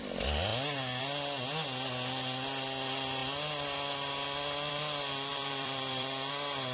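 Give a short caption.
Large Stihl two-stroke chainsaw running at high revs while cutting through the thick trunk of a felled rain tree.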